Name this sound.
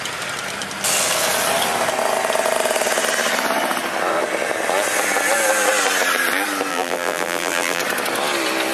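moped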